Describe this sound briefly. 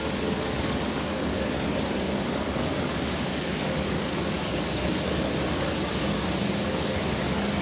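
A small utility work vehicle's engine running close by.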